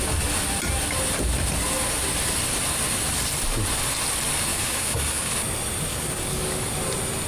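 Stovetop cooking on a gas range: water boiling and hissing in a pan and pot of instant ramen noodles, with a few clicks of cookware and a sharp knock about three and a half seconds in. The high hiss drops away about five and a half seconds in.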